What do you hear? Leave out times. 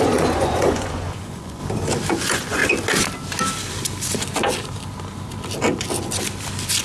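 Rusted steel cutting deck of an old Wheel Horse ride-on mower being unhooked and pulled out from underneath.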